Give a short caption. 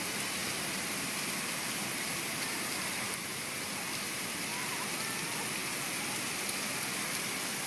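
Water falling down an artificial rock wall and splashing into a koi pond.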